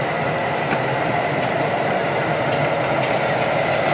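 O scale model train running on the layout: a steady hum and rumble, with a single click about a second in.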